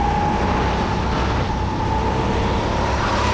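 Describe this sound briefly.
Racing kart engine heard from on board at high revs. Its pitch drops as the kart slows for a corner, climbs back as it accelerates, and holds high along the straight. A few sharp knocks break through, over a steady low rumble.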